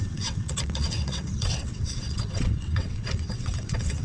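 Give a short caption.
Socket ratchet clicking in rapid runs with short pauses, undoing the 10 mm nuts of a car battery hold-down bracket.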